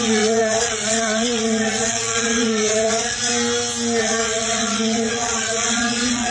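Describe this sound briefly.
An electric RC aerobatic plane's 2217 brushless motor and propeller whining, the pitch wavering up and down as the throttle is worked.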